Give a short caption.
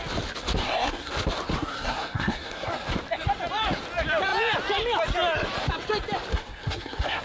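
Referee's whistle.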